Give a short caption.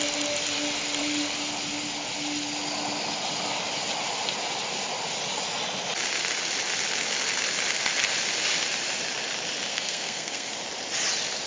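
Trout frying in a small camping frying pan, a loud steady sizzle with an occasional pop.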